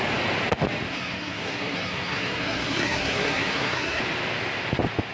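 Steady traffic noise with a motor scooter and a van passing close by, the van's engine hum swelling and fading midway. A sharp click about half a second in and a few short knocks near the end.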